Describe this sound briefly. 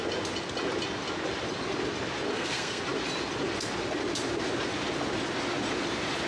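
Freight train rolling slowly past: a steady rumble of wheels on rail.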